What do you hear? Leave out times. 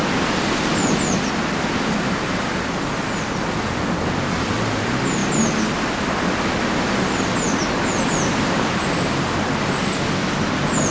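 Outdoor ambience.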